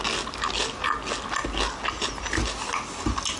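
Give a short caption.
Biting into and chewing a crisp piece of deep-fried meat coated in an ice-water and starch batter, close to the microphone.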